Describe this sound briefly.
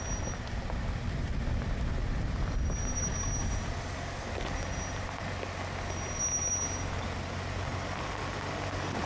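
Pickup truck crawling over rough, rocky dirt, heard from inside the cab: a low steady rumble under scattered knocks, clicks and gravel crunching from the tyres and body.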